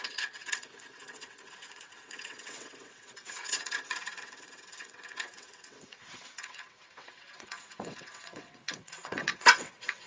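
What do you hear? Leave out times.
Metal parts of a Kity 1619 table saw's crosscut carriage being handled and fitted by hand: scattered light clicks and knocks.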